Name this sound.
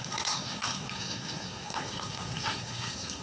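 bird pecking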